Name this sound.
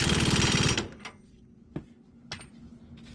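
impact wrench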